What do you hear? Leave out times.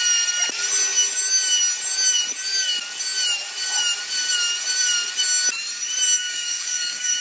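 Handheld electric plunge router cutting a groove in a wooden board, its high motor whine wavering up and down in pitch as the bit takes load.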